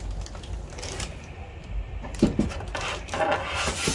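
Subwoofer in a clear plastic bag being lifted out of its cardboard box: the plastic crinkles and rustles, with a couple of light knocks.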